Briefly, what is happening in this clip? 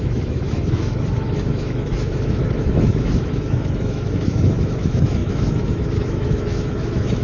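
Motorcycle engine running steadily while riding along at road speed.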